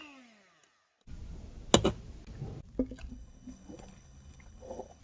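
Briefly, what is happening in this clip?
Handheld milk frother whipping cream in a glass measuring cup.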